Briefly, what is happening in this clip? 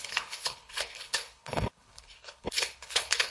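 Oracle cards being handled and shuffled: irregular soft flicks and clicks of card stock, some in quick pairs.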